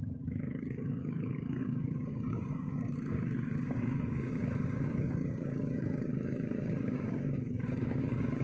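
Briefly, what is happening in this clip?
A small single-cylinder trail motorcycle engine pulling under load, its revs rising and falling.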